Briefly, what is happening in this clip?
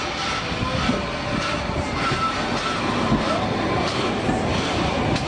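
GWR 5101 class 2-6-2 tank locomotive No. 4144 passing close by. Its wheels and motion clank over the rail joints, with brief wheel squeals now and then.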